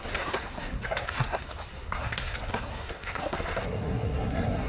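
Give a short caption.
Brush and twigs crackling and rustling with footsteps as people push through dense dune shrubs on foot.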